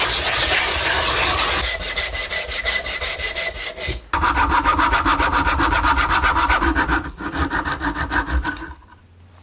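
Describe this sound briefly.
Hand tools working wood: a fine-bladed fret saw cutting a wooden plug flush.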